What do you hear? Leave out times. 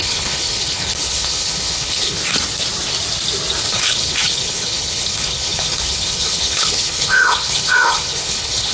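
A raw mango being peeled against a curved blade, with scattered scraping ticks and a few short high chirps.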